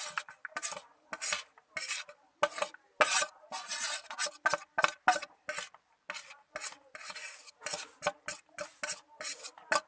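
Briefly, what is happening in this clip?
Metal spoon scraping a plate in short, repeated strokes, pushing chopped onion, grated cheese and spice powders off it into a plastic mixing bowl.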